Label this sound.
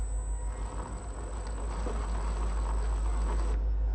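hum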